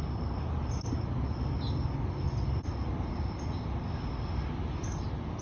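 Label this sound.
northern cardinal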